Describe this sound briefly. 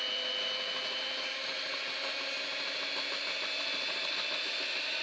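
Electric hand mixer running at a steady speed.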